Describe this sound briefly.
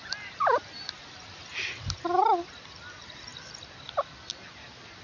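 Grey francolin calling a few times.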